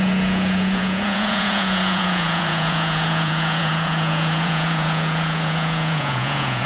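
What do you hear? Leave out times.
Diesel semi truck engine running hard under full load as it pulls the sled.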